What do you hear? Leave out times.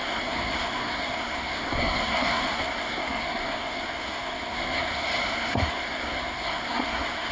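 Whitewater rapids rushing close around a kayak running a steep river, a steady noise.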